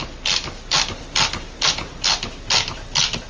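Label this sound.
screwdriver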